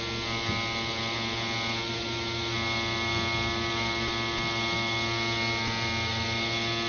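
Rotary pen-style tattoo machine with a 7-round liner needle running steadily while lining fake skin with a light touch: a steady electric hum made of several even tones.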